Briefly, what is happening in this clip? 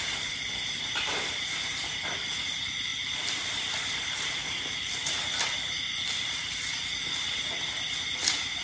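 Steady chorus of night insects, cricket-like, a constant two-pitched high drone, with a few sharp snaps as elephants feed on sugarcane and grass.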